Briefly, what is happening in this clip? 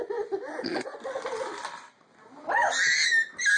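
A line of dominoes toppling one after another on a wooden tabletop, a quick clattering run of clicks.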